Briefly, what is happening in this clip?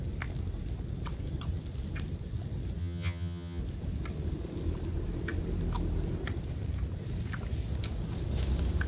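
Close-up chewing of a piece of grilled pig tongue, with scattered sharp clicks, over the faint sizzle of a charcoal grill.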